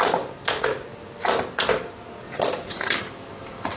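Plastic squeeze bottle of chili sauce being squeezed into a glass: about six short, faint squirts and splutters as sauce and air are forced out.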